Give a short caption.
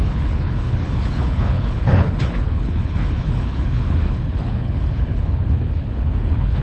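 Freight train of autorack cars rolling past at steady speed: a continuous deep rumble of wheels on rail, broken by brief sharp clanks and screeches scattered through it.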